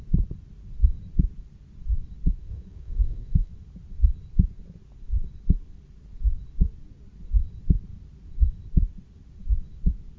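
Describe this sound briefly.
Heartbeat recording.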